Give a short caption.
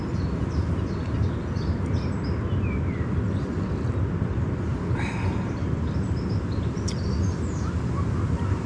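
Eating utensil clicking and clinking against a plate.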